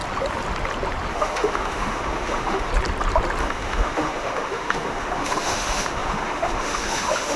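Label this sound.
fishing reel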